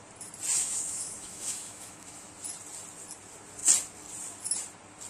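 Silk saree fabric rustling as it is handled and unfolded by hand: a few short swishes, the sharpest about three and a half seconds in.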